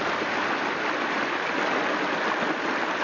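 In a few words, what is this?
stream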